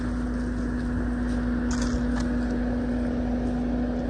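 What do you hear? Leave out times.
Mahindra Scorpio N's 2.2-litre diesel engine running at low, steady revs as the SUV crawls along a dirt track, growing gradually louder as it approaches.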